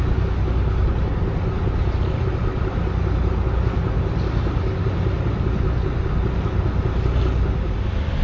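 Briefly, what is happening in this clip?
Steady low engine hum of a cruise ship underway, with wind buffeting the microphone and water noise.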